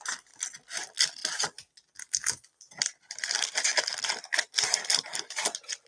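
A cardboard trading-card box being ripped open by hand and its foil card packs pulled out and stacked: a run of sharp clicks, crinkles and scrapes, with a longer stretch of continuous rustling in the second half.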